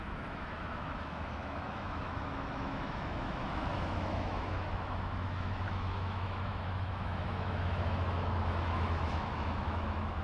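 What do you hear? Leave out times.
Diesel Class 8 semi-trucks driving past, with a low engine drone and tyre and road noise.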